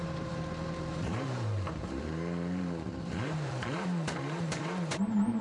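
Mitsubishi Lancer Evo WRC rally car's turbocharged four-cylinder engine heard from inside the car. It holds steady revs, then from about a second in it is revved up and down over and over, with a few sharp cracks near the end.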